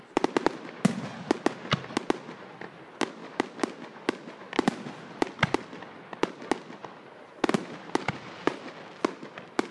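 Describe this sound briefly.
Fireworks display: a steady barrage of bangs and cracks from rising comets and bursting aerial shells.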